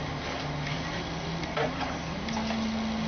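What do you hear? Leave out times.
A paintbrush striking a canvas hung on a wall: two sharp taps.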